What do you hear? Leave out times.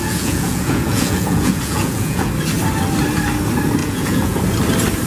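Small wood-fired narrow-gauge Borsig steam locomotive running slowly past close by, pulling a train of passenger cars. Steam hiss mixes with the steady clatter of wheels and running gear on the rails.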